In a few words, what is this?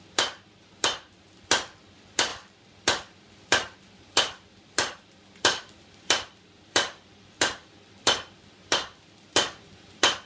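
blacksmith hammer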